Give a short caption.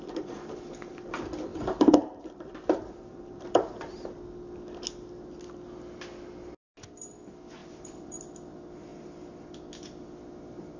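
Screws being driven by hand with a screwdriver into metal anchors in a fibreboard furniture panel: clusters of clicks, ticks and scraping, with small knocks of handling.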